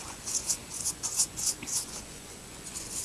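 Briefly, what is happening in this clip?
Old toothbrush scrubbing across primrose leaves and stems in quick, short, rasping strokes, brushing on a baking-soda remedy against moths and mildew.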